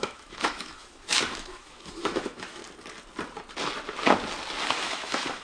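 Cardboard box flaps being pulled open, then a plastic-wrapped headlight lifted out, with sharp cardboard cracks and crinkling plastic. The crinkling is loudest about four seconds in.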